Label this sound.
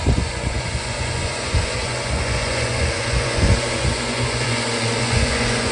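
drone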